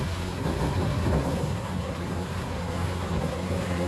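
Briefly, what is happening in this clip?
Kubota DC-105X tracked combine harvester running steadily as it cuts rice: a constant diesel engine hum with the noise of its cutting and threshing machinery.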